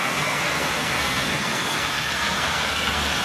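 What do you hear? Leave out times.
Freight train rolling past close by, a long rake of hopper, open and tank wagons running on the rails with a steady rumble. Over it sound several high ringing tones that drift slowly in pitch.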